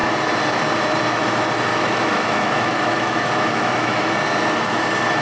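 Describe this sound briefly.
Servo SE1640 16.5 x 40 engine lathe running at its top spindle speed of 2,000 RPM: a steady hum from the spindle and geared headstock, with several steady whining tones. Very smooth, very quiet.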